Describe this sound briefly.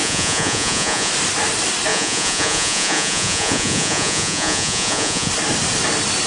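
Stationary steam locomotive hissing steadily with escaping steam.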